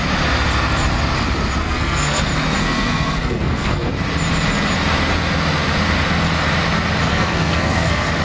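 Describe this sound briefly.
Class 158 Super Sprinter diesel multiple unit's underfloor diesel engines working hard as the train pulls away, a steady loud drone with a faint high whine alongside.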